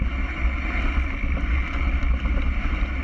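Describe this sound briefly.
Wind rushing over the microphone of a bike-mounted action camera, with the low rumble and scattered rattles of a mountain bike rolling downhill over a bumpy grassy trail.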